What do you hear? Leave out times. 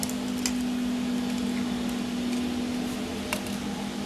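Scattered light clicks and taps of plastic and circuit-board parts being handled as a laptop motherboard is unclipped and lifted out of its base.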